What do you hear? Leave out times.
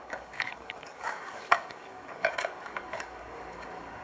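Square metal cake tin and round metal plate clinking and knocking together in scattered clicks as the plate is laid over the tin and the tin is turned upside down onto it to release the cake.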